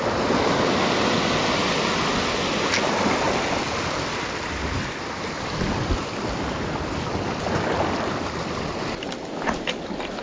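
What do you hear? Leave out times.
Surf washing over a rocky shore in long swells that rise and fall, with wind on the microphone and a few short clicks.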